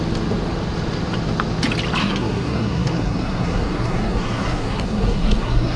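Fillet knife working through winter flounder on a fillet table, with a few sharp scrapes and taps of the blade about one and a half seconds in. Under it a steady low hum, with a low gust-like surge about five seconds in.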